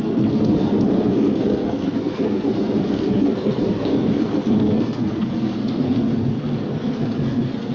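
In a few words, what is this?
thunderstorm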